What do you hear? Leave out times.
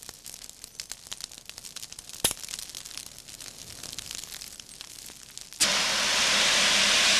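Paper fire crackling in a wastebasket.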